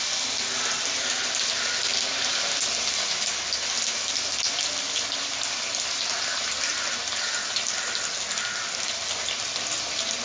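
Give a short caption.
Small semolina puris deep-frying in hot oil in a kadai: a steady sizzle with crackling pops throughout, and a few sharper clicks.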